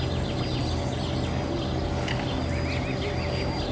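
Mute swan cygnets peeping: a fast run of short high chirps about a second in, then a series of arched chirps in the middle, over a steady low rumble.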